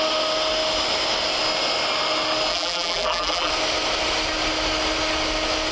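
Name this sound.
router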